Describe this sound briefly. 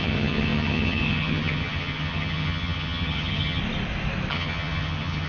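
Road traffic on a city street.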